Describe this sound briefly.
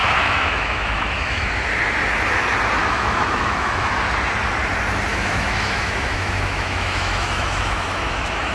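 Road traffic passing on a multi-lane road.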